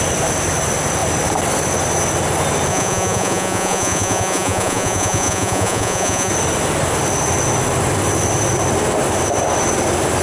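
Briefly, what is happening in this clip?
Steady chorus of tropical forest insects: several shrill, unbroken high tones held together.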